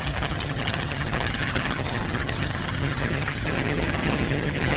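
Mountain bike rolling fast down a loose gravel track: the tyres crunch over the stones and the bike rattles with many quick clicks, under heavy wind buffeting on the microphone.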